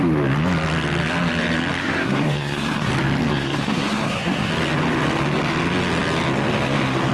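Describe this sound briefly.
A pack of motocross bikes racing, many engines revving up and down at once in overlapping rising and falling whines.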